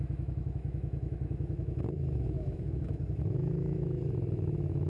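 Suzuki SV650's V-twin engine running as the motorcycle is ridden, with a steady pulsing note that begins to rise and fall gently in pitch about two-thirds of the way through.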